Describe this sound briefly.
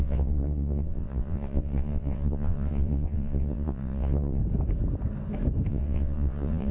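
Heavy wind noise buffeting the microphone, a dense low rumble from the air rushing past during a fast run.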